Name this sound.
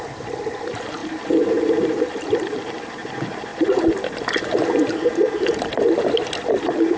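water splashing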